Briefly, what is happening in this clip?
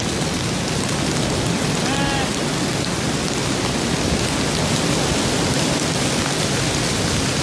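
Many sheep hooves rustling and crunching steadily through a thick layer of dry fallen leaves, with scattered small crackles.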